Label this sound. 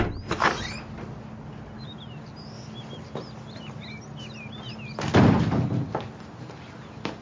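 door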